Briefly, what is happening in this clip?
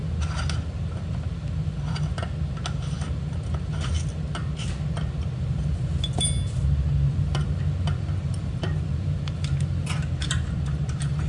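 Small metal parts clinking and tapping as the sprocket's bolts and nuts are handled and fitted at the bicycle's rear hub.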